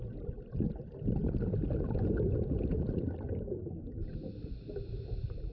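Scuba regulator breathing underwater: a loud crackling rush of exhaled bubbles in the first half, then a steady high hiss of an inhalation through the regulator from about four seconds in.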